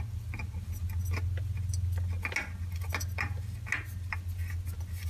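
Small clicks and taps of a new oil filter being handled and threaded onto an ATV engine by hand, with three sharper clicks between about two and three and a half seconds in, over a steady low hum.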